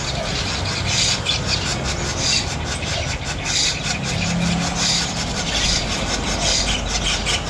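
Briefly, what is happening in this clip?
Caged birds calling: repeated short, high, raspy squeals and chirps over a steady low hum.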